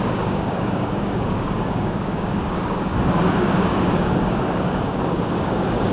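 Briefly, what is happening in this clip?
Small waves breaking and washing up on a sandy beach, a steady surf noise, with wind on the microphone.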